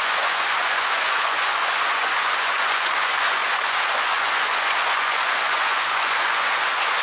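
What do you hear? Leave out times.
Steady gentle rain falling: an even, dense hiss of many small drops, with a few slightly louder drips now and then.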